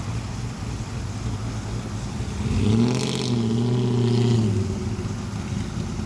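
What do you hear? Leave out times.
Steady road traffic noise.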